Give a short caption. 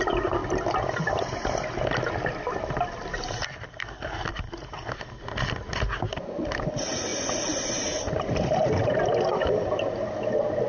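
Muffled underwater bubbling and rushing from scuba divers' breathing, swelling and fading unevenly.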